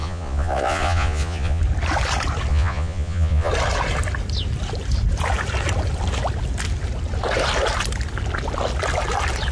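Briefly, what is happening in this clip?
Muddy shallow water splashing and sloshing around a person wading while gathering a cast net. Irregular splashes come thicker in the first two-thirds, over a steady low rumble.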